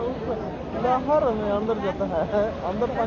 W End Beach Rd, Kanyakumari, Tamil Nadu, India - sunset 3 seas point
sunset 3 seas point Kaniyakumari. Known to be the southern most tip of the Indian Sub Continent where the Bay of Bengal, Indian Ocean and the Arabian Sea meet. known for pilgrimage and tourism is on the southernmost point of Indian sub-continent. An ancient temple of Goddess and Vivekanand Rock Memorial along with statue of Thiruvalluvar is the major attraction. This is also a Sunrise and Sunset point (Both)